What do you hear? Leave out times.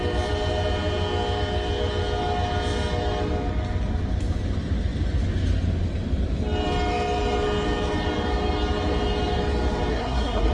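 Freight train cars rolling past with a steady low rumble and wheel clatter. Over it, a locomotive air horn sounds in separate blasts.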